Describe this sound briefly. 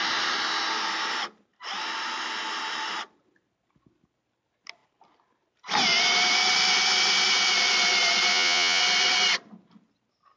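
Greenworks cordless drill with a 19 mm socket driving the height-adjustment shaft of a Harbor Freight portable sawmill, moving the saw head up or down. It makes four runs with a steady whine.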